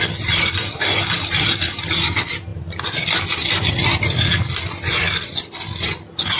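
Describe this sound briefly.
Metal spoon stirring custard powder and water in a small stainless steel bowl, scraping and rubbing against the bowl's bottom and sides to break up lumps, with a few short pauses.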